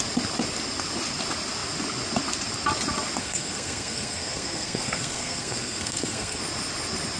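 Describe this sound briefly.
Steady high-pitched chorus of insects.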